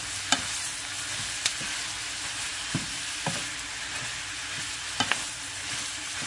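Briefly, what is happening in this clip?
Ground pork frying with a steady sizzle in a nonstick pan with onion and garlic, stirred and broken up with a wooden spatula that knocks sharply against the pan now and then. The sizzle grows slowly louder.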